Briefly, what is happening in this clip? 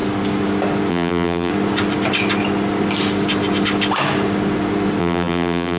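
Hand tools clicking and clinking on the cylinder head of a 2.0 TDI diesel engine as a ratchet and wrench take out one fitting and screw in a compression tester's adapter, with a few sharper metal knocks. A steady low hum sits underneath.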